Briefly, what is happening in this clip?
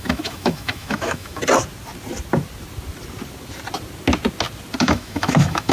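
Goat hooves tapping and clattering on plywood boards and a wooden table top: irregular clicks and knocks as the goats walk and step about.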